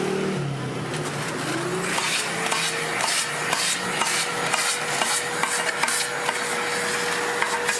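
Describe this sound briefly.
Metal utensils clicking and scraping at a red bean cake griddle, many quick clicks.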